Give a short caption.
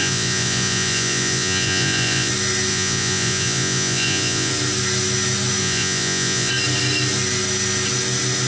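Belt grinder running steadily, its motor hum under the hiss of the abrasive belt grinding facets on a steel hammer head.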